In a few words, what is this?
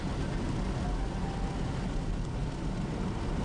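van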